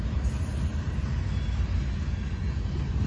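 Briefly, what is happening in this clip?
Freight train of flatcars loaded with large steel pipe rolling steadily past at close range: a continuous low rumble of wheels on rail.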